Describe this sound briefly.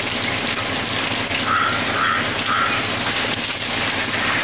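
Water running from a hose and splashing over a baby elephant and onto a wet concrete floor and into a bucket, a steady even splashing.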